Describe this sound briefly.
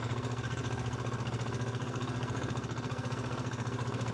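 Small outrigger boat's engine running steadily with a fast, even pulsing beat.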